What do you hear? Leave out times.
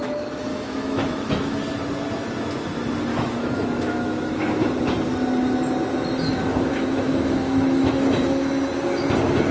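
Gakunan Railway electric train pulling away from a station, heard from inside the cab.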